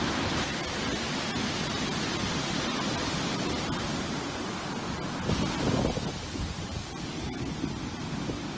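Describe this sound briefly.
Rough surf breaking on the shore: a continuous wash of noise that swells and eases as the waves come in.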